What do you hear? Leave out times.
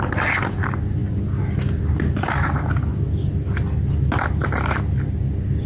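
Plastic toy pizza cutter rolling and scraping over plastic pizza slices in a plastic pan.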